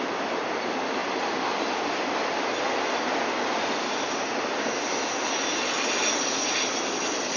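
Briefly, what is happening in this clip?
Autorack freight cars rolling past on the rails, a steady rumble of steel wheels on track.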